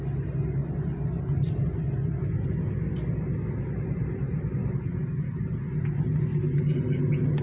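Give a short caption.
Steady low drone of engine and tyre noise inside a car cruising at highway speed.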